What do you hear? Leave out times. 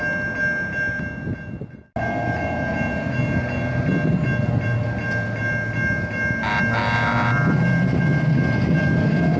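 San Diego Trolley SD100 light-rail cars rumbling past on their rails with a steady high whine.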